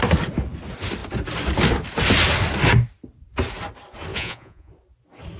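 Scarf fabric rustling and rubbing close to the microphone as it is handled: a dense rustle for about three seconds, then a few shorter rustles.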